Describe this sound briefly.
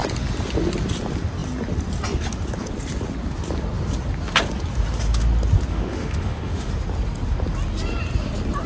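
Footsteps on brick paving, a string of light irregular taps, with a low rumble that swells now and then.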